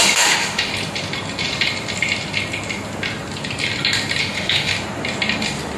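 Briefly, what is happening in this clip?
Metal spatula and perforated skimmer clanking and scraping against a wok while cassava pieces are lifted out of hot frying oil.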